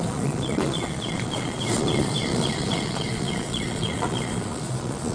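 A bird calling in a quick run of short falling chirps, about four a second, for about four seconds over faint outdoor background; a single sharp click about half a second in.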